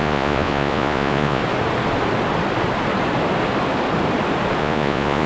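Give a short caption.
Whitewater rapids rushing over boulders around a canoe, a loud steady rush of water.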